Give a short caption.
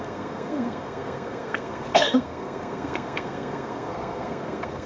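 Steady rush of moving water, broken by two short, sharp sounds.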